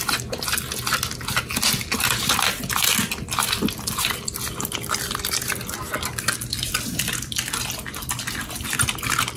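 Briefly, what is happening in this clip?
A pit bull biting and chewing a hand-held piece of raw meat.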